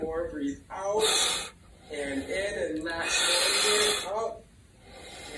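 A man's voice, low and half-spoken, broken by two loud breathy exhalations: a short one about a second in, and a longer one around three and a half seconds in.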